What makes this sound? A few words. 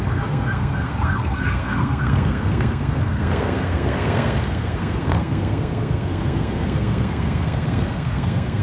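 siren, motorcycles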